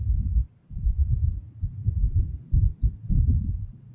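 Wind gusting across the camera microphone: irregular low buffeting that swells and drops in gusts several times.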